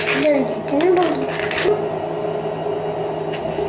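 Small plastic Lego pieces clicking and rattling as a hand rummages through a plastic bowl of them, a few sharp clicks in the first two seconds, with a brief soft vocal sound from a small child.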